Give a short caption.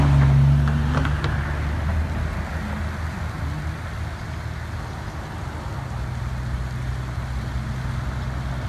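A car passing on the road close by.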